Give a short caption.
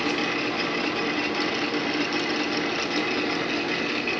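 1909 Hendey 8-speed engine lathe running under power: a steady mechanical hum and whine from its belt-driven motor, headstock and gearing.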